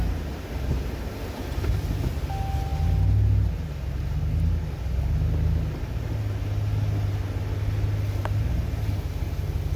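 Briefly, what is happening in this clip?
A vehicle driving slowly through deep floodwater, heard from inside the cabin.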